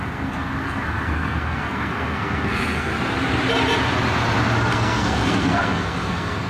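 Road traffic noise: a steady low hum, swelling about three and a half seconds in and easing off after about six, as of a vehicle going past.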